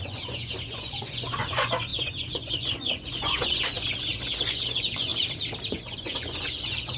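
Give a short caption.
A flock of about forty young kampung chickens, around five weeks old, peeping continuously: a dense chorus of many short, high chirps overlapping without a break, with an occasional louder single call.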